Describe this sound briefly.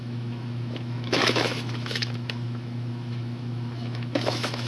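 A VHS tape in its worn rental sleeve handled by hand, with two short bursts of rubbing and rustling.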